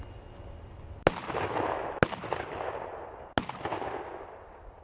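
Three shotgun shots at a flushed gamebird: the first about a second in, the second just under a second later, and the third about a second and a half after that. Each is followed by a rolling echo that fades away.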